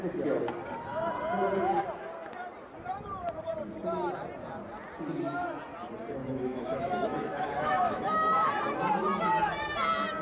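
People's voices talking and calling out over background chatter, loudest in the last few seconds.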